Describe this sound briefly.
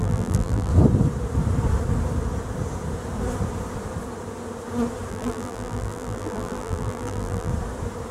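Honey bees buzzing steadily over an open hive box.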